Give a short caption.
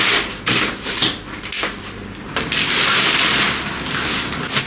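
Plastic packaging being pulled off a new tumble dryer: crinkling and rustling film in several swells, mixed with scattered clicks and knocks.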